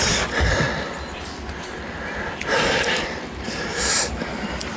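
A person breathing out in three short, hissy puffs, with one low thump about half a second in.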